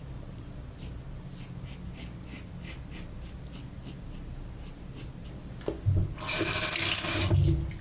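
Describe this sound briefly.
Rockwell 6S safety razor scraping stubble through lather in a quick series of short, crisp strokes.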